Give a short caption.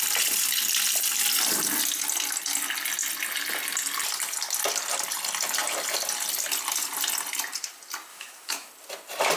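Engine coolant pouring from a KTM Duke 790's disconnected radiator hose into a plastic bucket as the cooling system drains.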